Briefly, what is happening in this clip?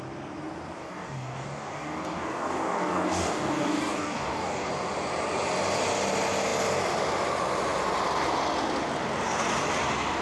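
Cars passing on a street, their tyre and engine noise swelling and fading several times.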